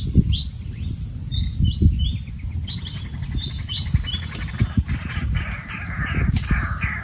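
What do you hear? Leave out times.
Wild birds calling over a gusty low rumble of wind on the microphone.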